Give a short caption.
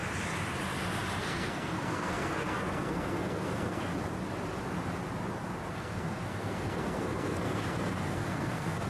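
Freight covered hopper cars rolling slowly past on the track, a steady rumbling hiss of steel wheels on rail with a low steady hum underneath.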